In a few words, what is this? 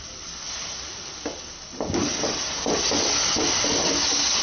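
frying food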